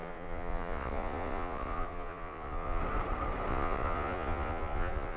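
KTM motorcycle running at road speed, with steady wind rush buffeting the microphone over the engine.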